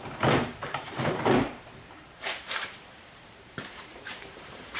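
A loose plastic door trim panel being handled against the door, giving a handful of separate knocks and scrapes, the loudest about one and a half seconds in.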